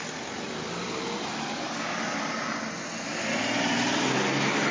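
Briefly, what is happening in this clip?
A car going past.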